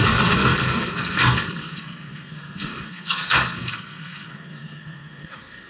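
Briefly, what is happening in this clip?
Night-time outdoor ambience: insects keep up a steady high-pitched trill under a low rumble.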